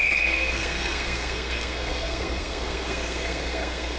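A whistle blown once: a single steady high note lasting about a second, typical of a hockey referee's whistle during a stoppage before a face-off. It is followed by steady rink background noise with a low hum.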